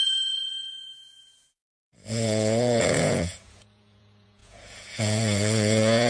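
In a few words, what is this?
snoring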